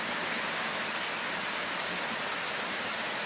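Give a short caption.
Steady rush of an underground waterfall pouring down inside a brick culvert tunnel, an even unbroken roar of falling water.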